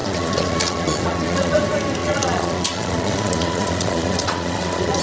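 Food sizzling in a wok over a lit gas wok burner, a steady rush of noise, with a couple of sharp clinks of the metal ladle against the wok.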